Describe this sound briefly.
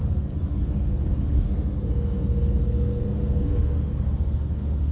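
Volvo B7R coach on the move, heard from inside the passenger cabin: a steady low diesel engine and road rumble.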